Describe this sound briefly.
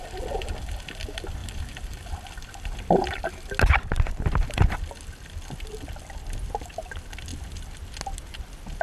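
Underwater sound heard by a diving camera.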